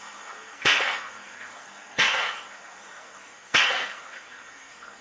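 Hydrostatic test pump stroking as it pressurises a water-filled scuba cylinder toward its 5,000 psi test pressure. There are four sharp strokes, each fading over about half a second, and they come a little farther apart each time.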